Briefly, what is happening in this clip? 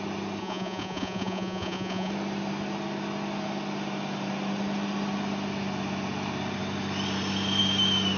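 Concrete mixer truck's diesel engine running steadily under load as it manoeuvres.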